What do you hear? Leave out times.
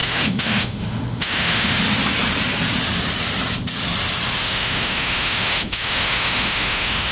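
Compressed-air paint spray gun spraying primer. It opens with a few short trigger bursts.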